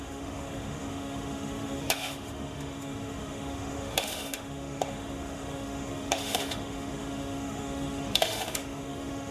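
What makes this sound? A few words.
spoon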